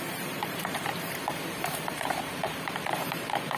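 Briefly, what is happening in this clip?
Blue glass-cleaner liquid being stirred by hand in a plastic measuring jug, mixing in the perfume just added.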